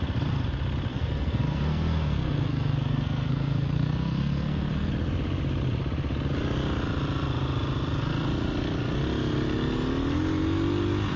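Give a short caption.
Dirt bike engine running on a trail ride, its pitch rising and falling repeatedly as the throttle is worked.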